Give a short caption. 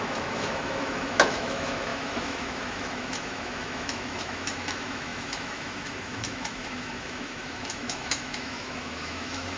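Wooden chopsticks clicking and scraping against a ladle and the pot while miso paste is dissolved in the broth. Scattered light clicks.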